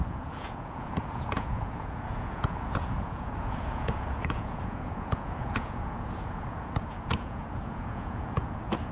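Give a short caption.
A football being touched and kicked on artificial turf.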